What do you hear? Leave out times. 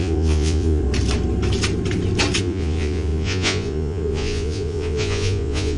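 Irregular scuffs, knocks and footsteps of people pushing through a narrow doorway in a rough concrete building, over a steady low rumble.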